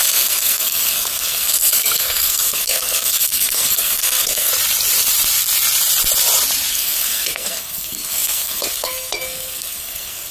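Pork and sliced onions sizzling in a large aluminium wok while a metal spatula stirs them, with sharp clinks of the spatula against the pan, three in quick succession near the end. The sizzle grows quieter over the last few seconds.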